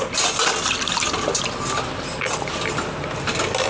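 Wet squelching and dripping as hands grip and turn a raw, marinade-coated whole chicken on a wooden board, with many small scattered clicks and ticks.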